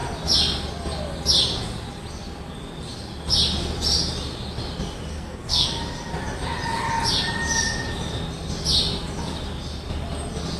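A small bird chirping: short, high chirps that fall in pitch, repeating about once every second or two, over a faint steady low hum.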